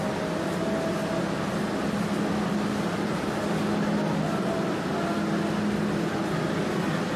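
Steady low mechanical drone from a passenger train standing at the platform, with no changes or knocks.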